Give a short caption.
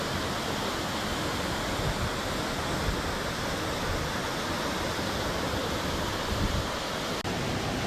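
Waterfall in full flow, its water pouring over rock ledges into the pool below with a steady, loud rush.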